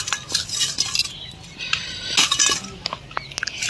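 Metal pliers picking lumps of charcoal out of a small steel bowl: scattered light clinks and taps of metal on steel and on the charcoal pieces, the sharpest right at the start and about two seconds in.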